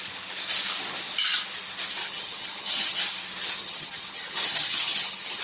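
Plastic bubble wrap rustling and crinkling as it is pressed and folded by hand, with a few short, sharper crackles, the clearest about one and a half seconds in.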